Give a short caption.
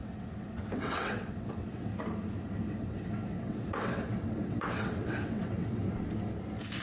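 Kitchen knife chopping spring onion on a wooden cutting board.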